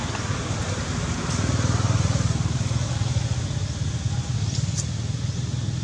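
Low, steady rumble that grows louder about a second in, with a few faint clicks.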